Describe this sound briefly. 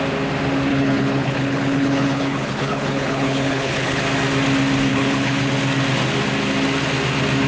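Riding lawn mower's engine running steadily while cutting grass, an even drone with only slight rises and falls in level.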